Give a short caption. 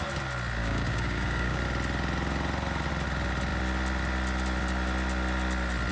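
Chicago Electric 800-watt two-stroke portable generator engine running.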